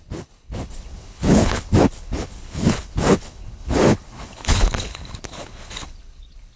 Eating horses, Penrith, UK - Eating horses
The sound of horses eating grass in the Lakes.